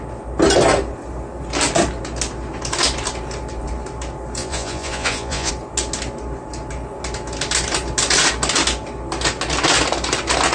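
Kitchen handling noises: scattered sharp clicks and light knocks of things being picked up and set down at the counter. Near the end they thicken into a denser crinkling as a plastic bag of shredded cheese is handled.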